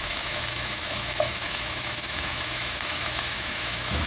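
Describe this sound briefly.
Diced onion, garlic and green chiles sizzling in hot oil in a frying pan over medium heat: a steady hiss, with the light scrape and tap of a spatula stirring them.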